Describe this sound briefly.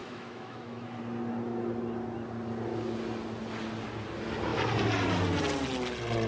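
Single-engine propeller plane approaching and flying low past.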